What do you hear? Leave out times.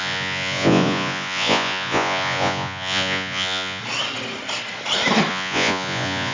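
Electric R/C monster truck's motor whining, rising and falling as the throttle is worked, with several sharp knocks as the truck lands and bangs onto the concrete floor.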